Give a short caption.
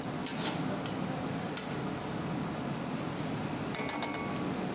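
Metal tongs clicking and clinking against a stainless steel saucepan as meat is turned in broth.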